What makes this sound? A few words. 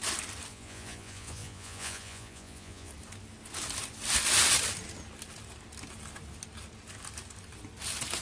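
plastic bag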